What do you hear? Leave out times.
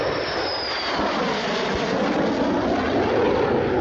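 Jet fighter aircraft engine noise, a steady dense roar as the jets fly past.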